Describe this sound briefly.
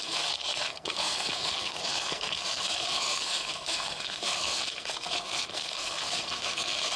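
Small hard pieces of cornstarch-coated spruce pitch being rubbed and stirred by hand in a perforated plastic colander, a steady crackling rustle as the excess cornstarch is sifted off.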